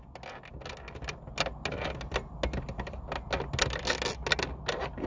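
Flat-blade screwdriver prying at the plastic lens of a Dodge Challenger's overhead map/dome light: an irregular run of small clicks and taps of metal on plastic, several a second, over a low rumble.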